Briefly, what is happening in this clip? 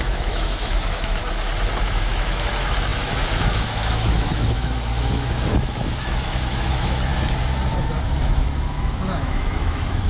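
Engine and road noise of a moving vehicle heard from inside its cabin: a steady low drone under a constant hiss, with faint voices of passengers in the background.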